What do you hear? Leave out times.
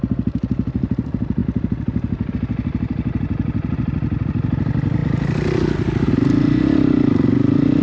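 Honda CRF250F's single-cylinder four-stroke engine running on the trail, its revs rising and falling with the throttle, with a few sudden drops in pitch and a couple of sharp knocks.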